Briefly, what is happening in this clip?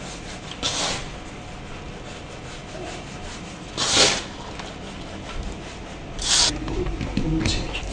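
Hands rubbing grated butter into flour in a metal basin.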